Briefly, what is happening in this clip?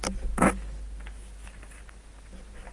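Hands handling unboxing packaging: a paper leaflet rustling, a few sharp taps and knocks.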